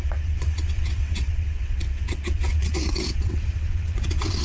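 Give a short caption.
Scattered light clicks, scratches and rustles of small objects being handled, over a low steady hum.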